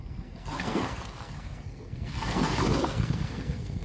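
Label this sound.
water splashing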